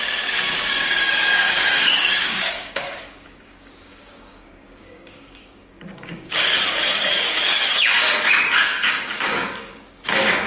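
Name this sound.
cordless drill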